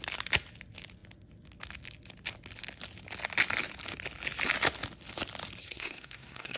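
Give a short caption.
Shiny foil baseball card pack wrapper being torn open and crinkled by hand.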